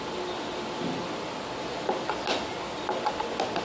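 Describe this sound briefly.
Push buttons on a Walkera Devo 7E radio transmitter clicking under a thumb, about ten short presses.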